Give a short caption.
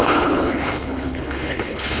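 Paper towel rubbing around the inside of a Bromwell stamped carbon steel frying pan, a dry scuffing wipe.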